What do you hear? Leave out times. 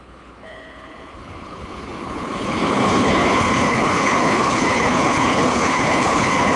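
Tokaido Shinkansen bullet train running through a station at speed without stopping.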